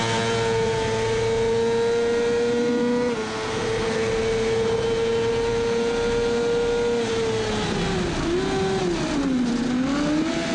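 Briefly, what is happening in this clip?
Kawasaki ZX-6R's inline-four engine running hard at race speed, held high in the revs, its pitch climbing slowly through a long pull.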